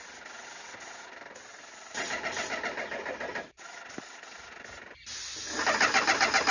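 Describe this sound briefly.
Graco GX19 airless paint sprayer's pump running in short runs of rapid, even pulsing as it cuts in and out.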